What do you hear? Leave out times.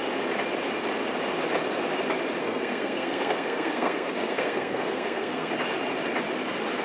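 Corail passenger coaches rolling past, their wheels clattering irregularly over rail joints and points, the rumble slowly fading as the train draws away.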